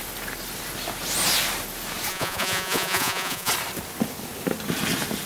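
Swishing and rustling of a hammock's mesh mosquito net and fabric being handled, with light footsteps and small knocks.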